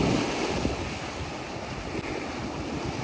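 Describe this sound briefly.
Strong wind buffeting the microphone over sea waves washing against rocks.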